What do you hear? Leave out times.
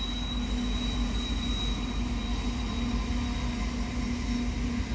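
Freight cars rolling away over jointed rail, their rumble slowly fading.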